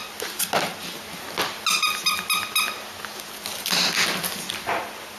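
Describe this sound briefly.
A squeaky plush monkey toy squeaking as a mini chihuahua puppy chews it.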